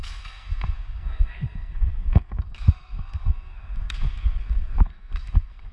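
Inline hockey skates striding on a sealed concrete rink floor, with frequent sharp knocks of stick and puck against the floor, heard from on the skating player's body over a steady low rumble.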